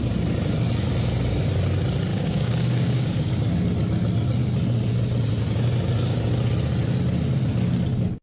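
Harley-Davidson Fat Boy's V-twin engine running steadily at low speed, echoing off the concrete of an underground garage. It cuts out sharply about eight seconds in and gives way to a lighter riding sound.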